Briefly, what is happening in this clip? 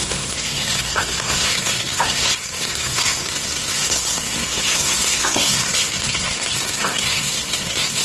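Food sizzling steadily as it fries in a hot pan, with scattered clicks and knocks of a utensil stirring it.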